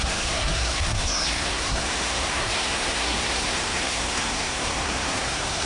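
Steady splashing hiss of a small waterfall spilling into a stream, with a brief low rumble about a second in.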